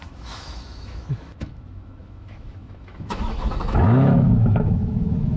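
C8 Corvette Stingray's 6.2 L LT2 V8 starting through an aftermarket stainless-steel cat-back exhaust, about three and a half seconds in. It flares in revs on catching, then settles into a steady, deep idle.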